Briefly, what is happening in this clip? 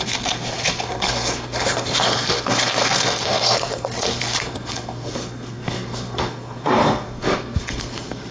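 Hands tearing open a cardboard trading-card mini box and handling the foil-wrapped card packs inside: irregular rustling, tearing and scraping, with a few sharp snaps and taps.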